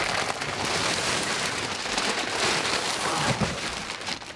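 Plastic wrapping and cardboard rustling and scraping as a compressed, bagged bundle of wool insulation is dragged out of its box. A dense, steady crinkling rustle with a few sharp knocks at the start.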